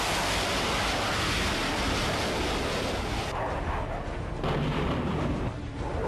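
Fighter jet engines roaring at full power during a catapult launch off an aircraft carrier, a loud steady roar. It breaks off abruptly about three seconds in, and duller jet rumble follows with further sudden changes.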